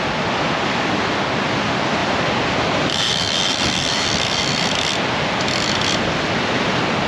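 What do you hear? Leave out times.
Steady rushing of ocean surf mixed with wind on the microphone.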